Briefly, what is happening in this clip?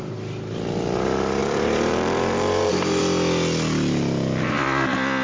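Several motorcycles, one after another, accelerating and passing through tight curves.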